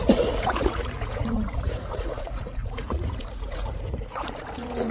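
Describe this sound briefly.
Muddy pond water sloshing and splashing as a man moves through it chest-deep, groping along the bottom with his hands.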